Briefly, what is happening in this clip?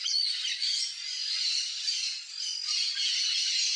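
Birds chirping and calling.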